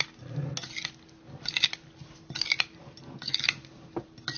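A metal tablespoon clinking and scraping against a glass bowl in repeated strokes, roughly once a second, as it tosses cherry tomatoes and mozzarella balls in olive oil.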